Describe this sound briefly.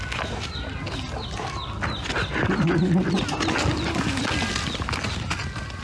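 Repeated short, high bird chirps, each sliding down in pitch.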